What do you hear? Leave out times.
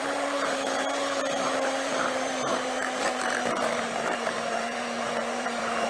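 Electric hand mixer running steadily, its beaters whirring through thick cake batter in a glass bowl.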